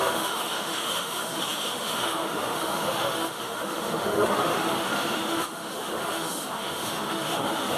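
Steady rushing hiss of a pet dryer blowing air, dipping briefly twice.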